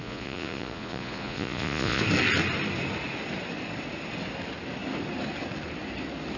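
HO scale model freight train running along the track, heard from on board as a steady rolling rumble of wheels and motor. About one and a half seconds in, the sound swells louder for a moment before settling back.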